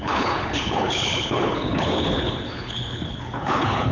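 Badminton rally: sharp racket strikes on the shuttlecock, about three of them, with sneakers squeaking briefly on the court floor in between.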